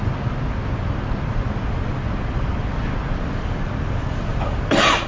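A person coughing once, loud and short, about four and a half seconds in, over a steady low rumble of street traffic.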